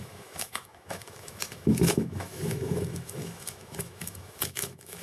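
A cardboard gift box being handled and pried open by hand: scattered small scrapes, taps and rustles of fingers on card, with a louder scrape about two seconds in.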